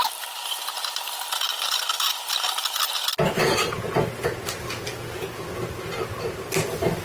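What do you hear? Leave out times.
Black electrical tape being pulled off the roll and wrapped by hand around a wire joint on a copper pipe: a run of irregular crackles and small clicks.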